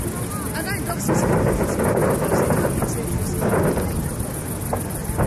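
Fireworks display: aerial shells bursting one after another, the deep booms rolling on like thunder, with sharp cracks in among them.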